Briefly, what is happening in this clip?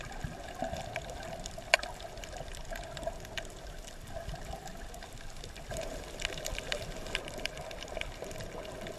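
Water moving around a camera held underwater while snorkeling.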